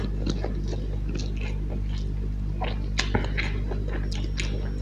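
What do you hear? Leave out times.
Close-miked chewing of chicken chow mein noodles.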